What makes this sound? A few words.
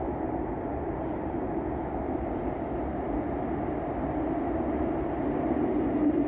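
subway train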